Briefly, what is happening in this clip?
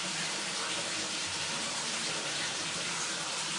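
Steady rush of running water inside a limestone cave.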